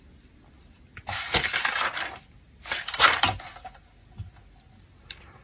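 A sheet of book paper being slid and shifted by hand on a plastic scoring board: two rustling swishes, each about a second long, then a couple of faint taps.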